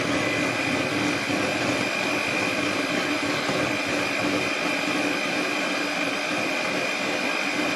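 Moulinex electric hand mixer running steadily, its beaters whisking cake batter, with a constant high motor whine.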